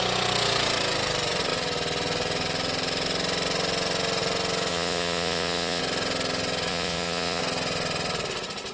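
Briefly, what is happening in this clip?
Small Honda E40 portable generator engine running, its pitch dropping in two steps as it slows.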